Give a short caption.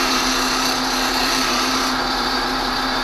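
Bench grinder running with a steady hum while a high-speed-steel plane iron is ground freehand against its coarse wheel.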